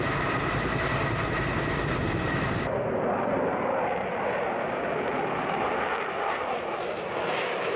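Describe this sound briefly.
Fighter jet engines of taxiing F-22A Raptors and F-35A Lightning IIs running with a steady high whine over a rushing roar, the tone shifting at edits along the way.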